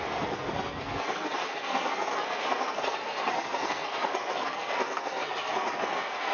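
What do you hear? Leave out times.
Express train coaches passing close at speed: a steady rush with wheels clattering over the rail joints.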